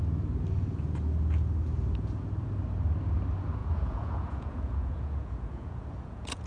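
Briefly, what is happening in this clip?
Skateboard wheels rolling over rough, cracked asphalt.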